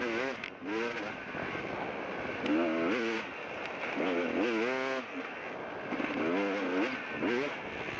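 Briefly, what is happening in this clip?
KTM 380 two-stroke dirt bike engine revving hard under load on a muddy trail.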